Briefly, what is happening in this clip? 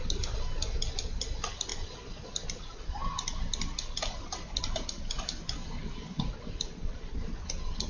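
Irregular clicks of a computer mouse, some in quick clusters, over a steady low background hum.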